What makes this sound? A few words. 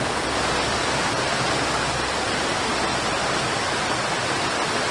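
waterfall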